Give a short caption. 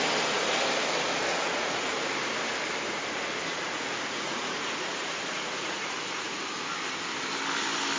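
Road traffic: a vehicle engine running and fading away.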